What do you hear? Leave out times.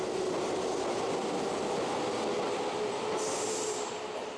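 Keihan 6000-series electric train pulling out of a station: a motor whine rises steadily in pitch as it accelerates, while the wheels clack over rail joints faster and faster.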